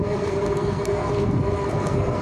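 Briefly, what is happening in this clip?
Riding on a three-wheeled van rickshaw along a road: a steady rumble from the wheels and wind on the microphone, with a constant whine running through it.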